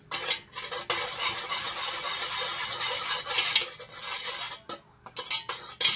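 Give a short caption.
Metal stirring utensil scraping and clinking against the inside of an aluminium pouring pot as it stirs fragrance oil into melted paraffin wax.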